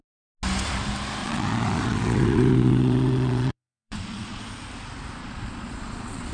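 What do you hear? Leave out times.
Sports cars driving past one after another, their engines holding steady notes.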